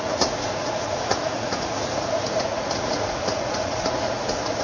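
Steady whirr of an induction cooktop's cooling fan with a faint steady tone, under the soft rubbing of a towel wiping oil around the inside of a wok, with a few light clicks.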